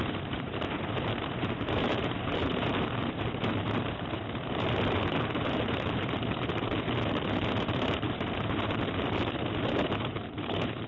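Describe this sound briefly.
Engineless gravity racer (carrilana) running fast downhill.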